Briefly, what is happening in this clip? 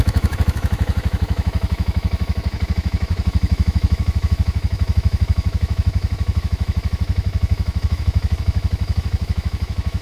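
Single-cylinder four-stroke engine of a 2001 BMW F 650 GS motorcycle running, a fast even pulse of firing strokes with a strong low rumble.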